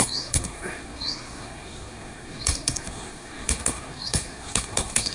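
Computer keyboard keystrokes at an uneven pace: two sharp clicks near the start, a pause of about two seconds, then a run of about eight.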